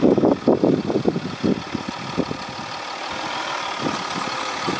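Land Rover Discovery 4 engine running at low revs as the mud-bound SUV creeps forward over a recovery ladder. Irregular louder rumbles come in the first two seconds, then it settles to a steady low run.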